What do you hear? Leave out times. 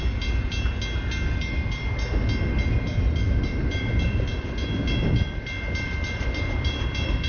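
CP double-stack intermodal train rolling past a level crossing: a steady low rumble and rattle of the container well cars on the rails, with the crossing's warning bell ringing over it.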